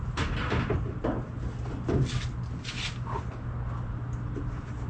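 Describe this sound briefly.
Plastic car front-end parts being fitted by hand around the headlight: a string of separate knocks, clicks and clatters.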